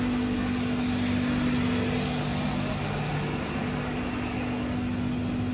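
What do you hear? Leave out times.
Steady drone of sugar-mill machinery, a continuous rushing noise with a few held humming tones, like electric motors and pumps running.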